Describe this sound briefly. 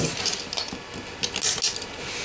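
Small wire cutters snipping through the thin wires that hold a camera circuit board, with irregular sharp clicks and snaps from the board and plastic chassis being handled.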